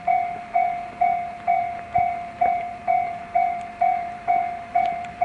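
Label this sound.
crossing bell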